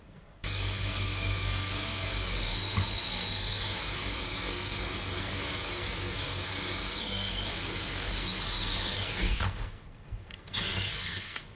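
Power drill boring through the trailer floor inside a recessed anchor point, running steadily for about nine seconds with its whine dipping in pitch twice under load and falling as it slows. After a short pause it runs again briefly and winds down.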